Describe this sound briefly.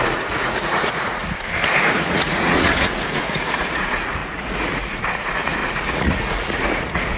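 Skis sliding and scraping over lumpy, chopped-up snow on a downhill run, with steady wind rushing over the microphone and frequent irregular knocks as the skis hit bumps.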